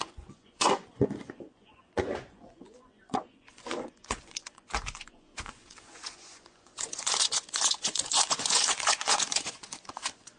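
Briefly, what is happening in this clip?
Hockey card packs and their cardboard tin sleeve being handled: scattered rustles, taps and clicks.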